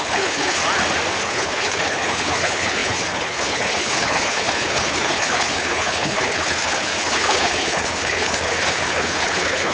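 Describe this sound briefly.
A shallow, fast river rushing steadily over a gravel and cobble bed.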